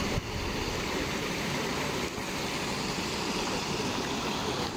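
Shallow stream of water rushing over stones, a steady wash of water.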